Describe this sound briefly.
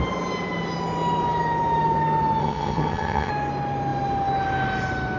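Rolls-Royce Dart turboprop engines of a Hawker Siddeley HS748 winding down, their high-pitched whine falling slowly and steadily in pitch.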